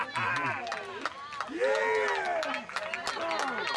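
Spectators and young players cheering and shouting over a game-ending win, several excited voices at once, the loudest shout about two seconds in, with scattered sharp claps.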